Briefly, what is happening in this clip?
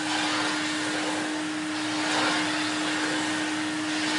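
Numatic Henry HVR200A 1200 W cylinder vacuum cleaner running with a steady motor hum and rush of air.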